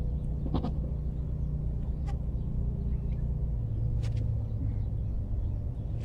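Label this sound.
goat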